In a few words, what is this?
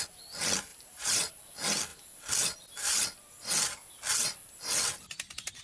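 saw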